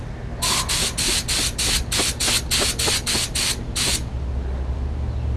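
Paint spray gun hissing in quick short trigger bursts, about four a second, as it coats small parts with paint; the spraying stops about three and a half seconds in.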